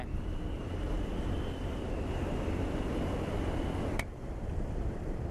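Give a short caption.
Motorcycle running along a paved road, heard through wind buffeting on the rider's action-camera microphone: a steady low rumble with a thin steady whine.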